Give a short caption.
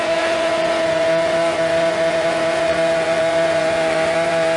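Gas chainsaw held at full throttle as it cuts through a hewn cabin log, the engine note steady under load.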